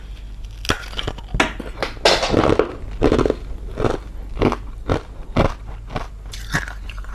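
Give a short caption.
Biting and chewing hollow ice close to the microphone: a run of sharp crunches and cracks.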